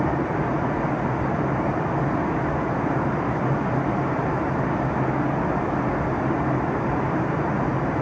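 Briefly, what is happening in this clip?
Steady, even drone of a jet airliner cabin in flight: engine and airflow noise that does not change.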